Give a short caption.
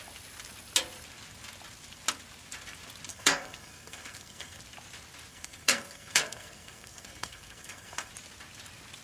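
Brush-pile fire crackling, with about seven sharp, loud pops of burning wood scattered through and many small ticks, over a steady hiss of rain.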